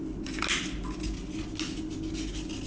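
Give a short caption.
A sheet of paper being folded and creased by hand: faint scattered crinkles and snaps.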